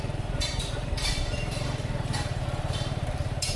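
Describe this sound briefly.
Motorcycle engine running steadily at low road speed, heard from the rider's seat, with short bursts of hiss from the street above it.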